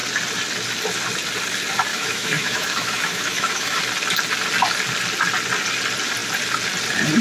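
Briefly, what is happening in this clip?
Chicken wings deep-frying in peanut oil in a skillet: a steady sizzle with a few small clicks and pops scattered through it as the pieces are turned with tongs.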